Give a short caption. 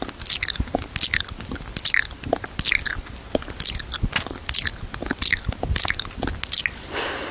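Close-miked ASMR mouth sounds.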